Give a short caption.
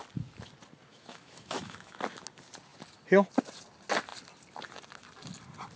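Irregular footsteps and scuffs on a gravelly path, with scattered clicks and the rustle of clothing rubbing close to the microphone.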